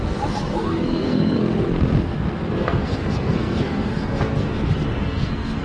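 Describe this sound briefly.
Wind rushing over the microphone high on a steel lattice tower, with a steady low hum underneath.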